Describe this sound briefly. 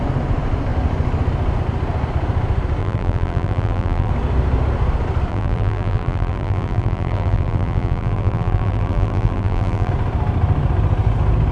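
KTM 390 Adventure motorcycle underway: a steady rush of wind and road noise with a deep low rumble, unbroken throughout.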